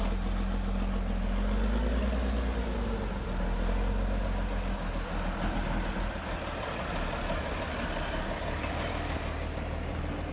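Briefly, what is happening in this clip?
Praga V3S six-wheel-drive trial truck's diesel engine working under load as the truck climbs over steep off-road ground.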